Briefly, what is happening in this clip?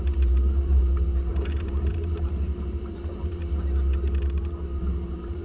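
Twin Yamaha 350 hp V8 four-stroke outboards running under way at a steady speed. They make a constant drone with one clear steady tone, over a heavy low rumble.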